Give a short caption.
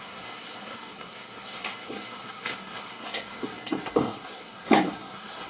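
Scattered clinks and knocks of glass bottles and packages being handled and set on shelves.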